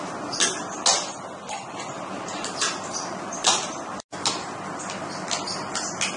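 Fingerboard clacking on a wooden ledge box: about half a dozen sharp, irregularly spaced clicks as the small deck pops and lands, over a steady hiss. The sound drops out for a split second about halfway through.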